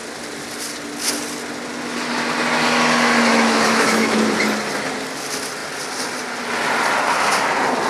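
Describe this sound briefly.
Road traffic going past.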